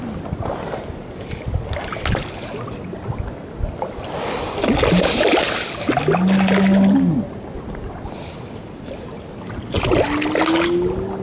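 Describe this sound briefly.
Water sloshing and splashing in irregular bursts with scattered knocks as a hooked carp is brought in at the water's edge.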